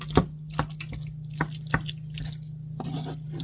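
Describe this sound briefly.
Wooden spatula stirring a thick, wet tofu scramble in a frying pan: irregular wet clicks and taps of the spatula against the pan and food, over a steady low hum.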